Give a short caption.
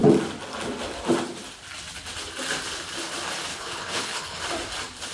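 Continuous crinkling and rustling of plastic wrapping being pulled off a Ninja Creami pint container.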